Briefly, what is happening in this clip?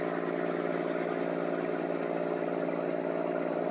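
Ferryboat's engine running with a steady, unchanging drone while the boat is under way, with an even rush of noise over it.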